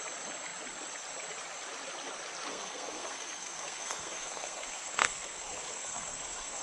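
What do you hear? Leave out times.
Water rushing steadily past a moving kayak on a river, with a steady high-pitched drone above it and a few faint ticks.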